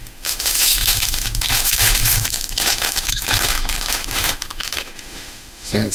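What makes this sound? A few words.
card pack wrapper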